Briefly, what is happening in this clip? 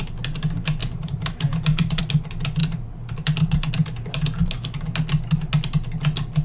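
Fast typing on a low-profile computer keyboard.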